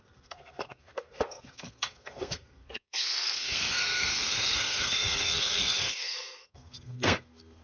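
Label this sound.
angle grinder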